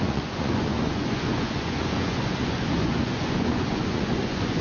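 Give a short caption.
A car driving at road speed: steady rushing wind and tyre noise, with wind buffeting the microphone.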